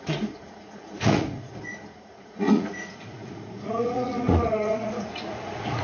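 Dishes and glassware knocking at a kitchen sink during dishwashing: three sharp knocks, with a steady low hum coming in about halfway.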